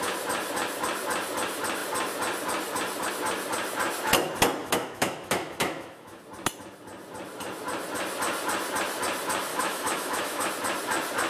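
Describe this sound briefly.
Air power hammer working hot steel on a tong-forging jig: runs of quick, evenly spaced blows of the top die, stopping briefly several times as the piece is moved, with the hammer's steady running noise underneath.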